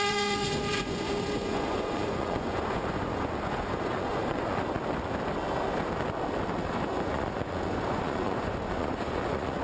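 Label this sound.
RC plane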